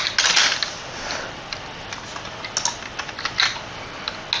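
Computer keyboard typing: a quick run of keystrokes in the first second, then a few single clicks spaced out over the rest.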